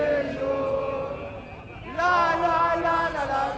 St-Etienne (42000)
Manifestation des "Gilets Jaunes"
quelques slogans